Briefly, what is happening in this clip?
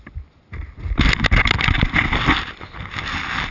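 Handling noise on an action camera.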